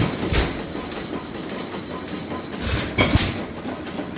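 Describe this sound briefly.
1912 Lutz Brothers & Wilson 8 hp portable benzine engine, a horizontal single-cylinder engine, running with a steady clatter.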